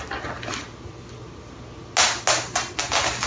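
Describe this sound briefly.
A cat's paws and claws clicking and scrabbling on a hard wood-look floor as it dashes after a treat.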